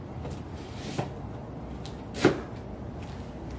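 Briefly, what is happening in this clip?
Sheepskin Ugg boots scuffing and stepping on a concrete floor.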